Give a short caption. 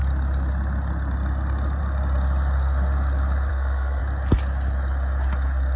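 Small vintage farm tractor engine running steadily with a low hum, fading gradually as the tractor drives away.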